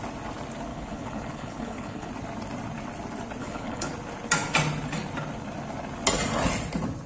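Fish curry with grated coconut and moringa leaves simmering in a clay pot, a soft steady bubbling. There are a few sharp clicks about four and a half seconds in, and a spoon scrapes and stirs in the pot near the end.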